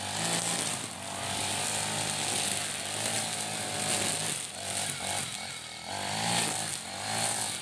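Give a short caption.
iPower EH40 40cc four-stroke backpack brush cutter running at cutting speed, its nylon trimmer line whipping through grass and weeds. The engine pitch keeps wavering up and down as the line meets the growth.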